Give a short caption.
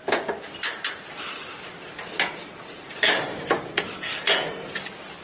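Irregular clicks, taps and rattles of wiring and plastic clips being handled against the sheet-metal frame of an air-conditioner unit, with a few sharper, louder clicks scattered through it.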